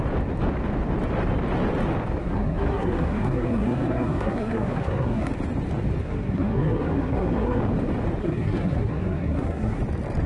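Freight train rolling past close by: a loud, steady rumble of its wagons' wheels on the rails.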